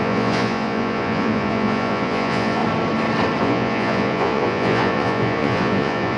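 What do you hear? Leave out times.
Dry ice block and slice production machine running.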